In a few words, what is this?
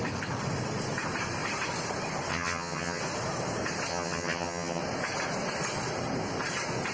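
freight train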